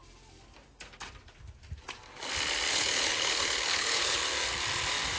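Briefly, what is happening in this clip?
Cordless jigsaw cutting through a thin PVC pipe: a few clicks and knocks as the saw is set on the pipe.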